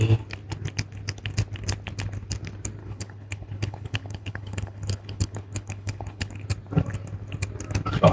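A cat eating soft wet mousse cat food from a stainless steel bowl: quick, irregular wet chewing and lapping clicks, several a second.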